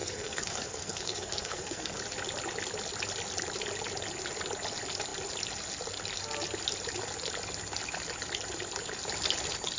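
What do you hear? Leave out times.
Running water of a small stream flowing steadily.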